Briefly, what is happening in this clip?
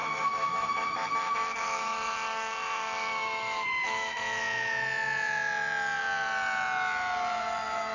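Emergency vehicle sirens.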